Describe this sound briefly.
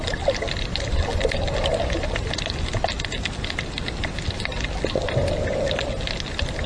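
Underwater sound while snorkeling: a steady crackle of many small scattered clicks.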